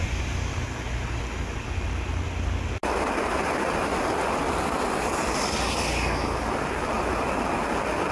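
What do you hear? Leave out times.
Heavy rain pouring down steadily with vehicles passing on the wet road.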